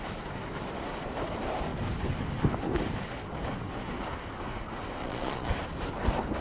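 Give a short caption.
Wind rushing over the microphone: a steady, noisy rush that swells now and then.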